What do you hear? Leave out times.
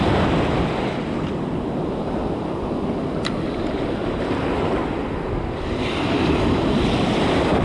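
Ocean surf breaking and washing around the angler's legs, with wind buffeting the microphone.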